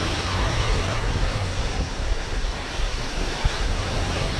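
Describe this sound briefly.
Surf and open water rushing, with boat engines running under it.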